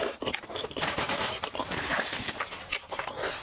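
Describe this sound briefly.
Close-miked eating of spicy instant noodles: a run of wet chewing, slurping and lip smacking.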